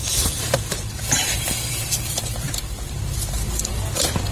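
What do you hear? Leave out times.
Pliers cutting car wiring.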